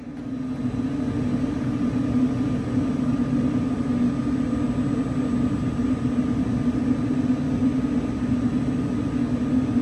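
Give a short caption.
REVEN X-CYCLONE XSC electrostatic oil mist separator switched on.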